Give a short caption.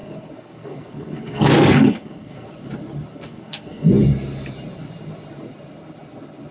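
Low steady cabin and street noise from a vehicle crawling in slow town traffic, broken by a few short louder noises.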